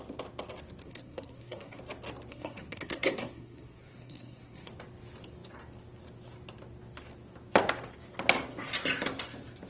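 Small clicks and light knocks as a screwdriver loosens the metal screw clamp on a washer's drain bellow, then a louder stretch of rubbing and scraping about seven and a half seconds in as the corrugated rubber bellow is worked off the plastic tub outlet. A low steady hum sits underneath.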